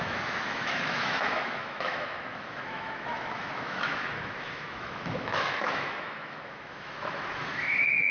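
Hockey skates scraping on the ice, with sharp clacks of sticks and puck. Near the end a referee's whistle sounds in one long, steady blast, the signal that play is stopped.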